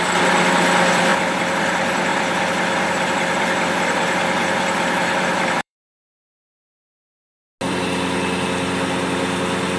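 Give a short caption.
Diesel engine of a truck-mounted mobile crane running steadily at a constant speed while it holds and lowers a heavy load.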